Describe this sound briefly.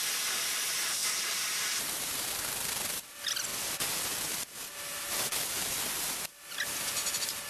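MIG welder running a hot spray-transfer arc on thick steel plate.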